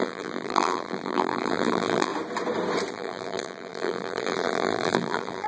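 Plastic toy doll cradle pushed across a hard kitchen floor by a toddler, its legs scraping and the frame rattling continuously with small knocks.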